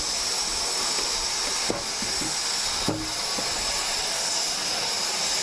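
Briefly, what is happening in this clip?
Steam locomotive No. 34027, a rebuilt Southern Railway West Country class Pacific, hissing steadily as it moves slowly.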